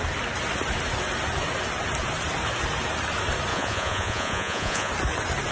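Steady pouring rain, an even hiss, with a few faint ticks of individual drops near the end.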